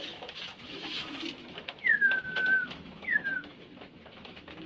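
Grain feed poured from a plastic container into a loft feed trough, with racing pigeons cooing softly. About two seconds in come two high whistles that fall in pitch, the first held for most of a second and the second shorter.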